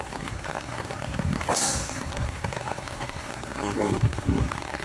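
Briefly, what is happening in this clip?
Steady rain pattering throughout.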